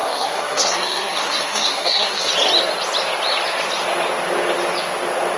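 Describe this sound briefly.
Outdoor garden ambience: small birds chirping on and off over a steady hiss.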